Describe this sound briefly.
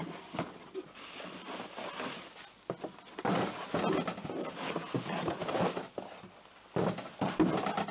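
Bubble wrap and plastic packing rustling and crinkling as wrapped moped side covers are lifted out of a cardboard box and unwrapped, with occasional knocks of the parts and box on the table.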